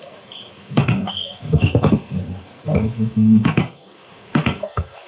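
Computer keyboard keys clicking as a short word is typed, in an uneven cluster of quick clicks, followed by a few single sharper clicks of keys or a mouse.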